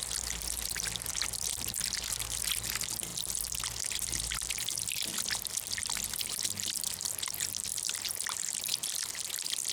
Soundscapes > Nature
pluie ecoulement Gouttière Villy
Close up recording of a little water flow at the output of a downspout. Drizzle in the background. Mics : EM272.